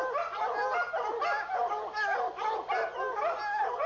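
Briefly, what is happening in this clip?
Several bear-hunting hounds barking, yipping and whining together in a continuous, overlapping chorus of high calls.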